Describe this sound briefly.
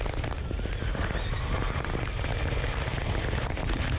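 Loud, continuous rumble and crackle of wind and road vibration on the microphone of a camera mounted on a radio-controlled Traxxas Slash short-course truck as it drives over rough asphalt.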